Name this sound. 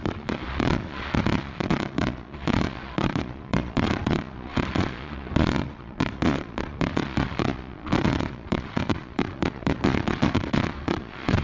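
fireworks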